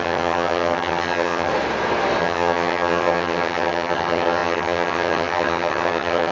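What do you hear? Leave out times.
Shantui DH17 crawler bulldozer working, its diesel engine running steadily under the clatter of its steel tracks as it pushes sand.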